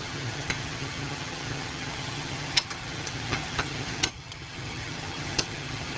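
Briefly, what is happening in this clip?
A few light clicks and taps as an aluminium two-stroke piston is handled on its connecting rod while it is being oiled, over a steady background hum.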